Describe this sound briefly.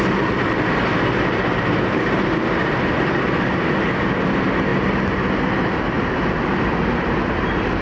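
CC206 diesel locomotive idling steadily at the head of a standing passenger train, a loud continuous engine hum.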